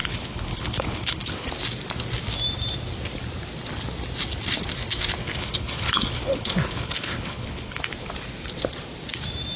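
Soft scattered taps of footsteps and a puppy's paws on an asphalt lane. Twice, a bird whistles a short two-note call, high then lower.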